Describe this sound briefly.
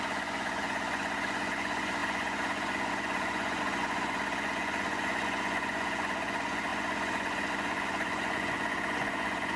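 Engine of an irrigation motor pump running steadily, with the hiss of water spraying from large gun sprinklers.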